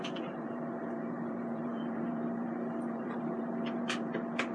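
Steady electrical hum over a faint even hiss, with a few light clicks and taps as chicken wings are handled in a plastic breader bowl.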